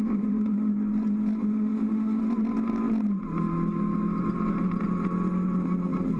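Rally car's engine running hard at high revs, heard from inside the cabin. About three seconds in the note drops suddenly, as at an upshift, and near the end it dips briefly before picking up again.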